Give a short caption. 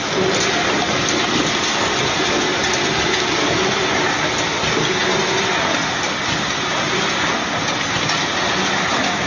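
High-speed eye drop filling, plugging and capping machine running: a steady mechanical clatter of turntables, indexing gears and capping heads, with fine rapid clicking.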